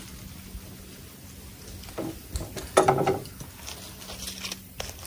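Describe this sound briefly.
Small gear being handled by hand: scattered rustles, clicks and light knocks.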